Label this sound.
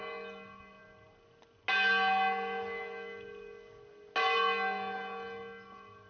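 church bell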